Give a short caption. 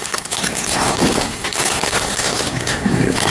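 Crinkling and tearing of a foil Yu-Gi-Oh booster pack wrapper as it is opened and handled along with the cards: a dense run of crackles.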